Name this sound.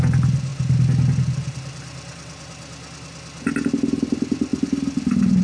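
imitated engine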